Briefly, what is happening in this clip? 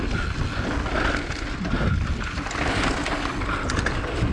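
Downhill mountain bike ridden fast over a dry, rocky dirt trail: steady wind rush on the microphone and knobby tyres rolling over dirt, with frequent knocks and rattles as the bike hits rocks and bumps.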